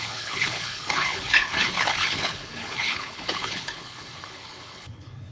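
Metal spoon stirring and scraping a thick masala paste around a metal pot as it fries in ghee, with a soft sizzle under the irregular scrapes. The stirring stops suddenly about four and a half seconds in.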